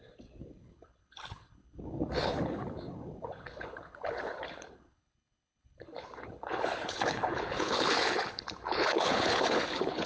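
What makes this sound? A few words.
water splashing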